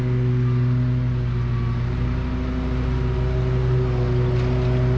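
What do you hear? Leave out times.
Stand-on zero-turn lawn mower's engine running steadily while cutting grass, its pitch wavering slightly with load.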